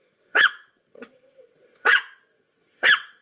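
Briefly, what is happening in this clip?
A small dog barking.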